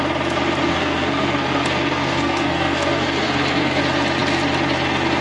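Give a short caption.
A compact tractor's diesel engine runs steadily under load while it drives a PTO flail mower with hammer flails through grass and blackberry vines.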